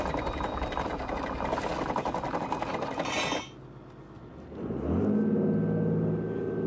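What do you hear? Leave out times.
Cummins marine diesel engine on a cabin cruiser being started with the key: it cranks and catches with a loud clatter.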